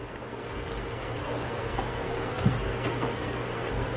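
Steady low room hum with faint scattered ticks and rustles from pens and papers on the tables.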